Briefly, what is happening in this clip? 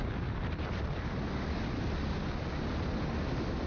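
Rental go-kart running at speed around a track, heard from a camera on the kart, its motor mixed with heavy wind rushing over the microphone in a steady, dense noise.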